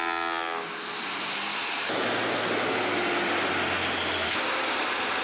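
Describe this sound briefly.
Heavy dump trucks climbing a hill with their engines running under a dense, loud noise.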